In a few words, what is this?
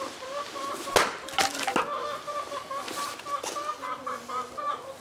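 axe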